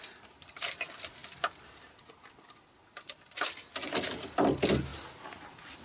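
Metal clicks and clinks of pliers and treble hooks as a lure is worked out of a big fish's mouth. The clicks are sharp and separate, then two heavier knocks come about three and a half and four and a half seconds in.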